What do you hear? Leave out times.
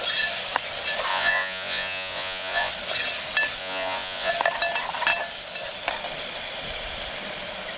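Food frying and sizzling in a steel pot while a spoon stirs it, scraping and clinking against the metal over and over.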